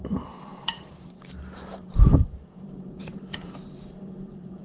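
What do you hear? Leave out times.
Carving knife making small cuts in a wooden figure: faint scattered clicks and short scrapes of the blade in the wood over a steady low hum.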